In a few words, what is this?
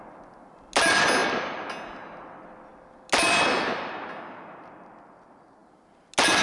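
revolver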